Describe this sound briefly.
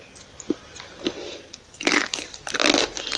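Slate pencils being bitten and chewed: irregular sharp crunches that come in clusters.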